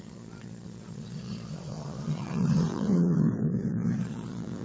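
A motor vehicle engine running steadily, growing louder for a second or two around the middle and then easing off again.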